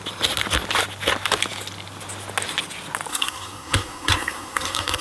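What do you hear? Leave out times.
Knife whittling wood: a scraping of the blade shaving a stick.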